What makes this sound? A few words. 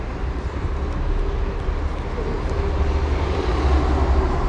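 street ambience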